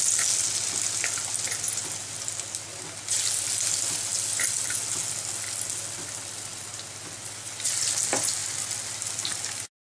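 Battered green chilli pakoras deep-frying in hot oil: a steady, dense sizzle that swells as battered pieces are dropped into the pan at the start and again about three seconds in. A single knock comes near the end, and the sound cuts off suddenly just before the end.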